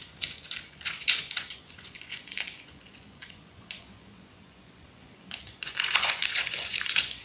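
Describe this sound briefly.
Plastic wrapping of cheese slices crinkling and crackling in irregular bursts as the cheese is unwrapped and torn into strips.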